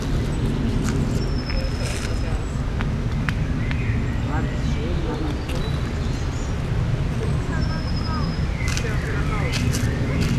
Pfaueninselchaussee, Berlin - caged and free voices
spoken words, peacock screams, wind, bird
Deutschland, European Union